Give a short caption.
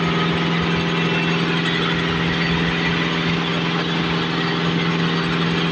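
Kubota tractor's diesel engine idling steadily, turning the belt-driven air-horn compressor fitted to it: an even, unchanging hum.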